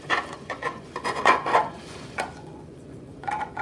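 Hard 3D-printed plastic model parts clicking and rubbing together as they are picked up and handled on bubble wrap, with a light rustle of the wrap: a run of short clicks, mostly in the first half.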